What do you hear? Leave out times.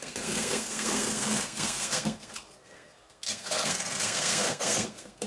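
Utility knife slicing through the packing tape along the seams of a cardboard box. It comes in three runs.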